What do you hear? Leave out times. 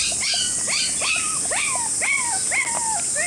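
Four-week-old Shiba Inu puppy whimpering and squeaking in strings of short, high-pitched calls, coming in three bouts with pauses between, over a steady high hiss.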